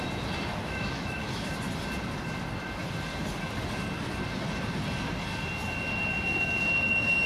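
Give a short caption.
Freight train's centerbeam flatcars rolling slowly past close by: a steady rumble of steel wheels on rail, with thin, high, steady wheel squeals over it that come and go.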